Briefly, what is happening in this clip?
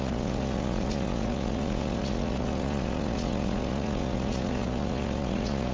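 Competition car-audio subwoofer system playing deep bass at near full power, heard from inside the truck's cab as a loud, steady, unbroken bass drone.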